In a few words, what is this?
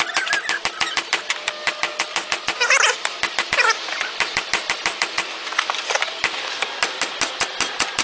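hammer on anvil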